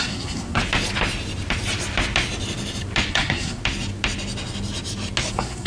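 Chalk writing on a chalkboard: a string of short, sharp, irregular taps and scrapes as letters are written, faint.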